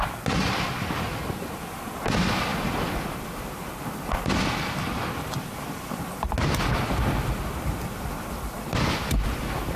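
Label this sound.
fireworks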